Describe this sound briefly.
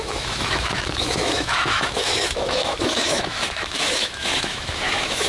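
Dense, continuous crackling and popping of open-fire cooking.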